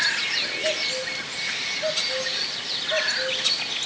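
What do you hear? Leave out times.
Common starling singing: a dense, busy run of whistles, clicks and chattering notes.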